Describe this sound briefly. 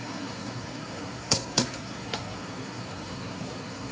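Kitchen clatter over a steady hum.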